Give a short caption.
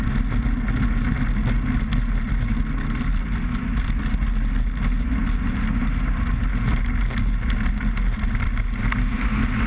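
2000 Subaru Impreza 2.5RS driving on lake ice on studded tyres: its flat-four engine running steadily under the rush of tyre and wind noise, picked up by a camera mounted outside on the car body.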